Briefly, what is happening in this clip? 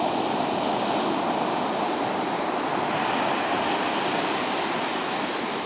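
Atlantic surf breaking on a sandy beach and washing up the shore: a continuous rushing wash.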